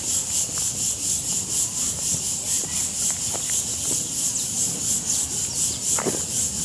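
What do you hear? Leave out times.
A steady chorus of insects, a high-pitched chirring that pulses rapidly and evenly, with a few faint ticks underneath.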